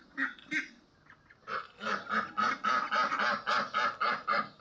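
Poultry calling: a few short calls near the start, then a fast, even run of about three to four calls a second from about two seconds in.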